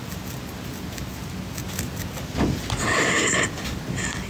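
A woman's soft, breathy laugh: a single unvoiced huff of breath about two and a half seconds in, lasting about a second, after a quiet stretch.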